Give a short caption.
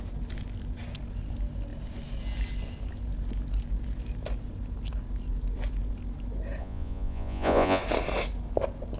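Close-miked eating: chewing and biting with many small wet, crunchy clicks as food eaten by hand is chewed.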